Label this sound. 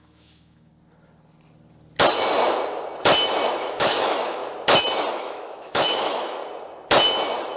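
pistol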